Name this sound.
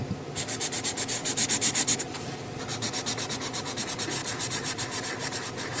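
marker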